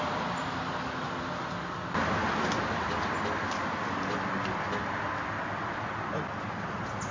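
Steady outdoor background noise with a faint low hum, a few faint clicks, and a short high bird chirp near the end.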